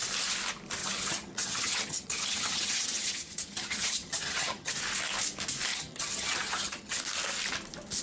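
Aluminium foil lining a baking tray crinkling and rustling as a wrapped stick of butter is rubbed back and forth over it to grease it, in repeated strokes with short pauses between them. The rustling dies down near the end.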